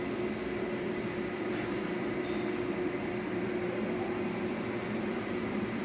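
Steady drone of an industrial blower fan running, a constant low hum with a faint whistle above it.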